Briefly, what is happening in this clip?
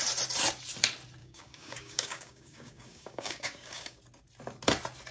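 A Shining Fates Pokémon booster pack being opened, its wrapper crinkling and tearing.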